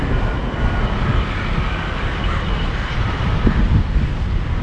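Outdoor rumble of wind on the microphone mixed with road traffic from buses and cars, uneven and steady with no single event standing out.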